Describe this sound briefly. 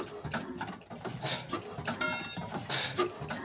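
Old desi stationary diesel engine with a large flywheel starting up. A few sharp metal knocks come first.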